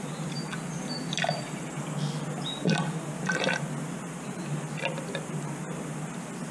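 Fork oil poured from a plastic measuring cup into a motorcycle fork tube: faint, with a handful of short drips and glugs, the loudest a little past the middle, over a steady low hum.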